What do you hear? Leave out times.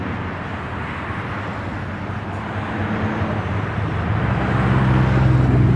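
Road traffic on a multi-lane highway: a steady stream of cars and pickups driving past with tyre noise and engine hum.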